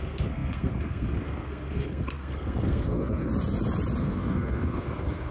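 Diesel fuel nozzle dispensing into a truck's fuel tank: a steady rushing, with a higher hiss joining about halfway through.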